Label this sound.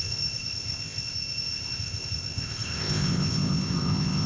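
machine hum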